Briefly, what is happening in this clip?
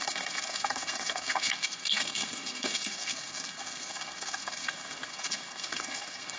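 Grout float and sponge worked by gloved hands over a hexagonal mosaic tile shower floor, grouting and cleaning off the grout: irregular scraping and rubbing broken by sharp ticks and taps, in uneven clusters.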